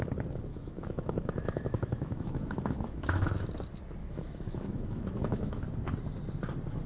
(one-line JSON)
{"title": "St. Gallen (CH), walking with suitcase", "description": "walking with a trolley, changing subsoil (pebbles, concrete etc.). recorded june 8, 2008. - project: \"hasenbrot - a private sound diary\"", "latitude": "47.43", "longitude": "9.38", "altitude": "663", "timezone": "GMT+1"}